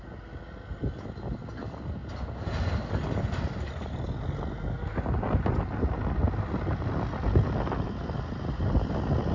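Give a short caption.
Kubota M9540 tractor's diesel engine running as the tractor drives and works its front loader.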